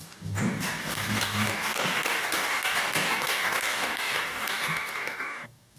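Audience applauding, starting about half a second in and cutting off suddenly near the end.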